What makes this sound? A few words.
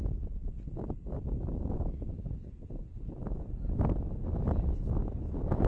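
wind noise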